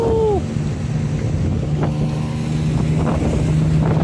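Small outboard motor, the boat's 15 hp engine, running at a steady speed with the boat under way, with water and wind noise; a short falling tone sounds at the very start.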